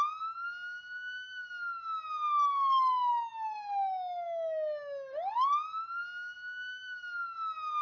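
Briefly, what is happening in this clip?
Ambulance siren wailing: each cycle sweeps quickly up in pitch.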